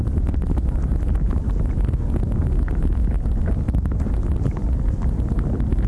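Loud, steady low rumbling noise with constant crackling and clicks, like wind buffeting a microphone.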